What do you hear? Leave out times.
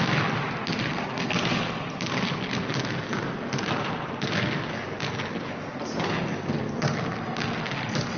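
Basketballs bouncing on a hardwood gym floor: irregular dribbles and heavier thuds during one-on-one play.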